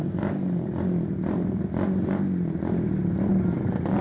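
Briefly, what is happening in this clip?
Suzuki Raider R150 motorcycle engines revving, the pitch wavering up and down, with many short sharp cracks over it.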